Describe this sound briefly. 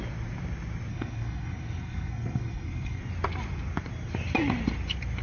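Tennis balls struck by rackets and bouncing on a hard court during a rally: a run of sharp pops spaced irregularly.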